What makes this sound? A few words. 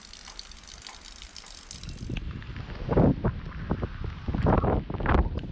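rain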